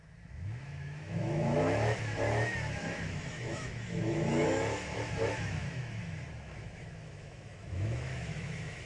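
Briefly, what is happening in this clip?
Full-size Ford Bronco's engine revving hard and repeatedly under load as the truck climbs a snowy trail, the pitch rising and falling.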